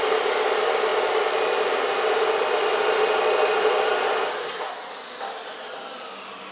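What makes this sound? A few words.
chop saw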